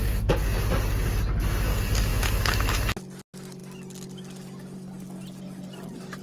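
Aerosol spray-paint can hissing steadily as it sprays a bare motorcycle frame; the hiss cuts off abruptly about two and a half seconds in. A faint, steady low hum follows.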